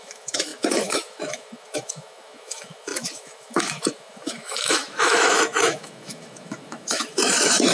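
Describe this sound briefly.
A taped cardboard shipping box being opened by hand. A small blade slits the packing tape, the tape is pulled away, and the cardboard flaps scrape and crackle, in irregular bursts with short pauses between them.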